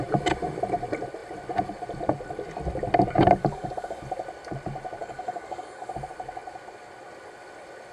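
Muffled underwater sound of a pool heard through a camera: bubbling and gurgling with scattered knocks, loudest about three and a half seconds in, then settling into a steadier, quieter hum.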